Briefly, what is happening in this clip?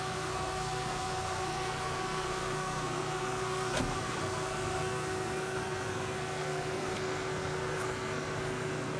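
Car engine running with street noise, a steady hum.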